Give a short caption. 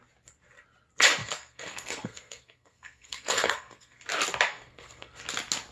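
Plastic film lid being peeled off a sealed plastic food tray.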